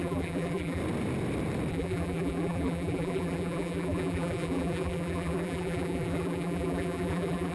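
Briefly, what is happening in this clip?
Onboard sound of a Thunder Roadster race car at speed: the engine runs hard and its pitch drifts slowly up and down, under a steady rush of wind and road noise in the open cockpit.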